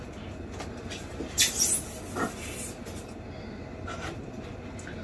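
Packaging being handled: a brief burst of scratchy rustling and scraping about one and a half to two and a half seconds in, with a few faint clicks around it.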